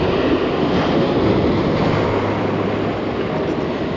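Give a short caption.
Sea surf breaking and washing over shoreline rocks close by, a steady foamy rushing that swells and eases.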